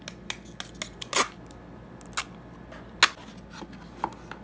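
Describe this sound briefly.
Hands packing an order at a table.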